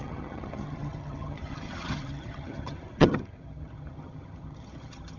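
A hollow plastic tube dropped onto a kayak's bow garbage net, landing with a single loud knock a little under three and a half seconds in, over a steady low rumble of wind and water around the kayak.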